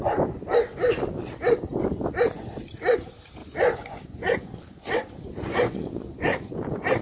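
Short, sharp animal calls repeating in an even rhythm, about three every two seconds.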